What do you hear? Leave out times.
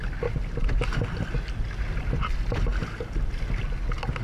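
Kayak paddle strokes: the blades dip and splash in seawater again and again, and water splashes and laps along the kayak's hull, over a steady low rumble.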